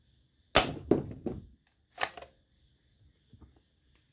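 Hard plastic toy rifle being handled: a sharp plastic clack about a second in with a few smaller rattling clicks after it, a second sharp clack a little past two seconds, then faint light clicks near the end.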